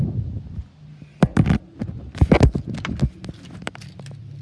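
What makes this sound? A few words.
footsteps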